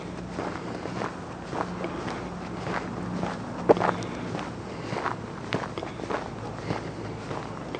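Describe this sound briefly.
Footsteps crunching on a dry dirt and gravel path at a steady walking pace.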